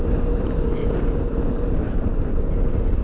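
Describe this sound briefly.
Yamaha XMAX 300 scooter on the move: steady wind rush on the microphone over the running of its single-cylinder engine.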